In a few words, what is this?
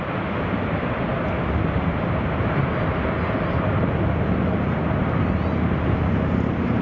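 jet airliner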